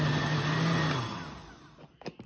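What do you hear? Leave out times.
Countertop blender pureeing cooked corn in a short burst.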